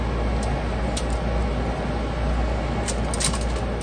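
Seasoned raw chicken drumsticks being handled and set into a foil-lined metal baking pan, with a few sharp clicks and crinkles about half a second, a second and three and a half seconds in. Under them runs a steady rushing noise with a low hum.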